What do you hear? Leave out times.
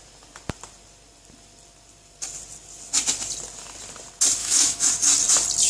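Wort poured from a pot through a metal mesh strainer into a plastic fermenting bucket.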